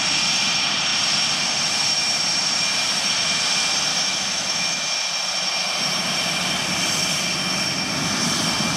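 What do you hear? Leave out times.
CF-18 Hornet's twin General Electric F404 turbofans at taxi power.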